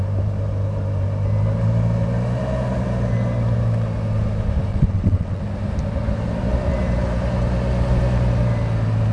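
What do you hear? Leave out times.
Ferrari FF's 6.3-litre V12 at low revs, its exhaust giving a steady low note that rises and falls slightly as the car creeps past at parking-lot speed.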